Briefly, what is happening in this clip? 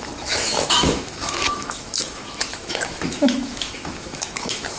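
Several people chewing mouthfuls of rice and pork curry, eaten by hand, with many short, scattered mouth clicks and smacks.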